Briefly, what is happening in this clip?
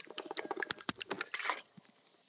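Eggs being whisked in a bowl: quick, rapid clinking strokes of the utensil against the bowl's side, the first ones leaving a faint ring.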